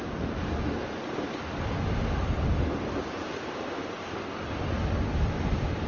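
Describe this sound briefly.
Wind gusting on the microphone over steady harbour water noise as a high-speed catamaran ferry passes.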